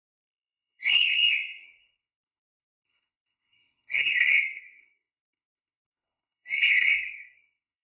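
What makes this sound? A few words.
lory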